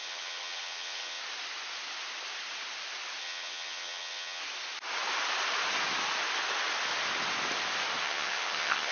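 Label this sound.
car engine, stream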